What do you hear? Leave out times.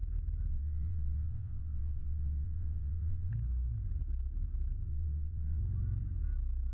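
Can-Am Maverick side-by-side running at low speed over a muddy, rocky trail, a steady low engine rumble with scattered knocks and bumps from the vehicle working over the rough ground.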